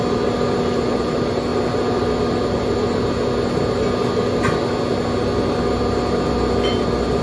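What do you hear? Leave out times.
A stainless stockpot of pork-rib soup boiling on the cooktop.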